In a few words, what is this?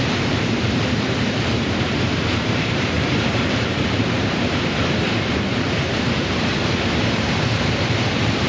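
freight train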